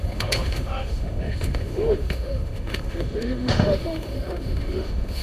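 BMX bike rolling on asphalt, with a steady low rumble and several sharp clicks and knocks from the bike, under distant voices.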